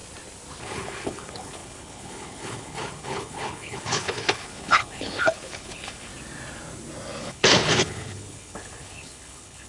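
Small kitchen handling sounds: scattered clinks and knocks of bottles and crockery being taken from the fridge and a cupboard shelf, with a louder clatter just under eight seconds in.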